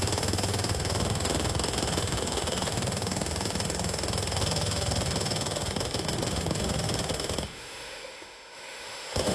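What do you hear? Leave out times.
TOPSHAK TS-DH1 brushed electric demolition hammer running with its chisel bit hammering into a chunk of concrete.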